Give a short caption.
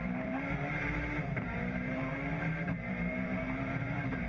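Rally car engine heard from inside the stripped, roll-caged cabin, driven hard: the engine note climbs under acceleration and drops back several times as the driver shifts and lifts.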